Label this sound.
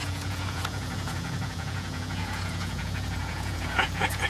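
dog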